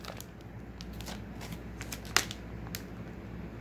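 Clear plastic packaging of wax melts being handled, giving a few faint crackles and clicks, with one sharper crackle a little past halfway.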